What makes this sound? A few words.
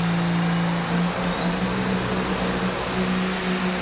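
tractor engine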